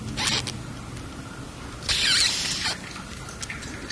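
Pet raccoon making two short, high-pitched squeaky sounds: a brief one about half a second in, and a louder, longer one about two seconds in.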